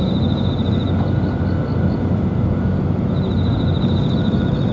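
Steady outdoor ambience: a low, even rumble, with a high, rapidly pulsing trill that stops after about a second and a half and comes back near the end.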